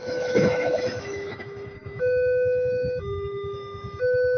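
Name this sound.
crossing alarm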